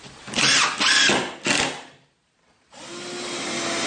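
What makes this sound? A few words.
impact driver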